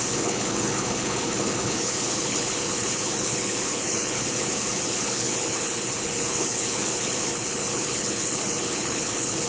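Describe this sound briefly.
Compressed-air siphon-feed spray gun hissing as it sprays paint, over a steady motor hum; the hiss thins out briefly a few times as the spraying pauses.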